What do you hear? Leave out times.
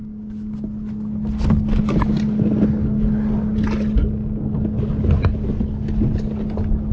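A boat's small electric motor humming at one steady pitch, with scattered clicks, knocks and rattles from handling on the carpeted deck.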